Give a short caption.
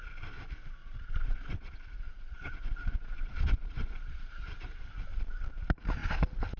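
Wind buffeting the microphone of a camera on a BMX bike riding fast over a dirt track, with tyres rolling on the dirt and frequent knocks and rattles from the bike over bumps. A steady high whine sits under the noise.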